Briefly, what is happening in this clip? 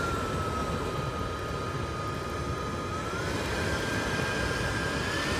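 Cordless electric blower running, a steady motor whine over rushing air, blown into the glowing embers of a wood fire pit to fan the fire.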